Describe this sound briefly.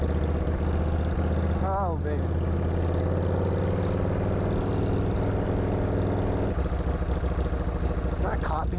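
Harley-Davidson Sportster 883's air-cooled V-twin running under way on the road. Its note drops and climbs again several times as the bike rides along.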